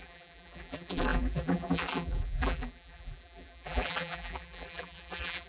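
Sheets of paper rustling and crackling as they are handled, in irregular bursts, loudest about one and a half and three and a half seconds in.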